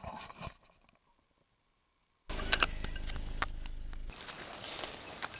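Handling noise from a handheld camera: soft knocks and clicks, then a sudden louder low rumble with sharp clicks for about two seconds, ending in quieter rustling with scattered ticks.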